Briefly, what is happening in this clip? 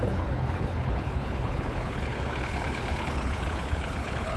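Street traffic: cars moving through an all-way stop intersection, a steady low rumble of engines and tyres with no single event standing out.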